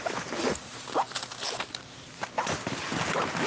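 Picnic gear being packed into a canvas tote bag by hand: items scraping and shifting against the fabric and plastic wrapping, with a handful of irregular light knocks as things settle into the bag.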